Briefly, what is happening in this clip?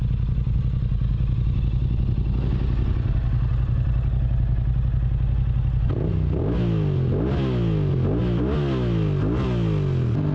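Yamaha R7's 689 cc parallel-twin engine through an Akrapovic exhaust. It idles steadily.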